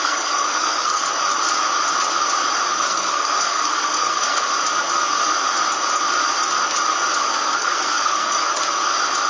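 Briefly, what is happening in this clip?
Microcut BNC-6500 flat-bed lathe turning a large metal cylinder, the tool cutting along the work: a loud, steady machining noise with a strong mid-pitched whine, a fainter high tone and a few faint ticks.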